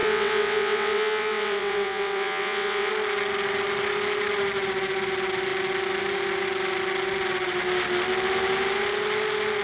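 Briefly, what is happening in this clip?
Quadcopter's brushless Sunnysky 2300KV motors spinning 5x4 propellers, a loud steady whine picked up by the drone's own onboard camera.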